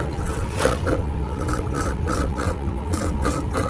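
A person drinking straight from a lidless paper cup: a run of short rubbing, scraping noises, several a second, over a low steady hum.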